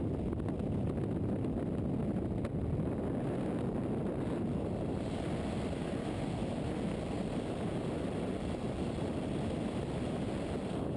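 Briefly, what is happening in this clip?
Freefall wind rushing over the camera's microphone during a skydive: a loud, steady, deep roar of air with no let-up.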